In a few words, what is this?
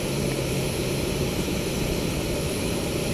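camp stove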